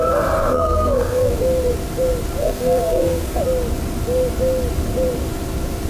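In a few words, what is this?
animal calls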